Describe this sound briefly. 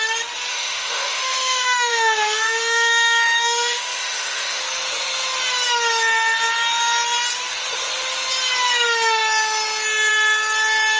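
Handheld trim router running at high speed and cutting into a wooden strip.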